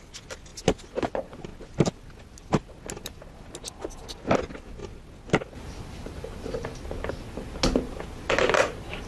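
The plastic housing of a Vestel dishwasher pressure switch being pried open by hand and with pliers. Irregular small clicks and plastic snaps, a few of them sharper, as the cover comes off.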